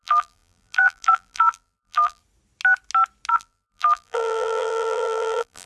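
A telephone touch-tone keypad dialing a number: a click, then nine short dual-tone beeps at an uneven pace. Then one steady ringing tone, about a second and a half long, that cuts off just before the call is answered.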